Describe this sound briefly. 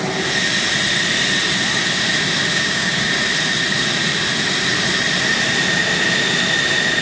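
F-16 fighter jet engine running on the ground.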